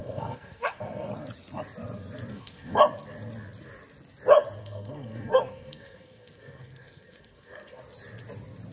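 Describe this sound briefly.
Street dogs fighting and barking.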